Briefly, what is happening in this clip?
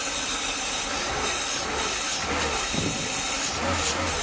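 Mercedes V8 engine with a freshly rebuilt mechanical fuel distributor idling steadily, running really nice with all eight cylinders firing.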